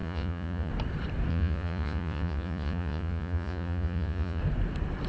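Low rumble of wind buffeting the microphone as it moves close over wet cobblestones, with a hiss of wet ground and scattered light ticks.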